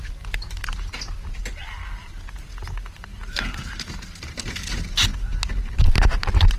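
Knocks and thumps of a gaffed wahoo and the gaff striking the fibreglass fish box as the fish is dropped in, with the loudest group near the end, over a steady low rumble.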